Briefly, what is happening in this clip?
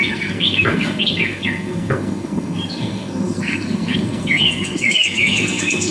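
Small birds chirping and singing in repeated short phrases.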